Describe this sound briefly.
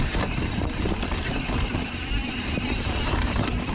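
Mountain bike descending a dirt singletrack at speed: wind rushing over the microphone and tyres running on dirt, with frequent clicks and rattles from the bike over bumps.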